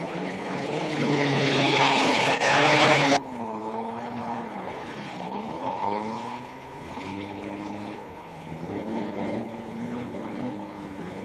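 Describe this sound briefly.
Folkrace cars' engines racing on a snow-covered dirt track, rising and falling in pitch again and again with gear changes and throttle lifts.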